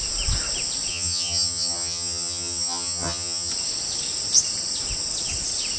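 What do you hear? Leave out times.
Steady high-pitched insect drone.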